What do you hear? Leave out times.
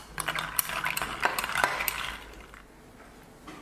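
Long metal spoon stirring iced coffee in a tall drinking glass, clinking against the glass and ice cubes in scattered runs of sharp clinks.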